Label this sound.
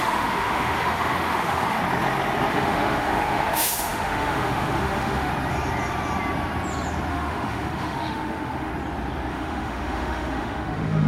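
truck engine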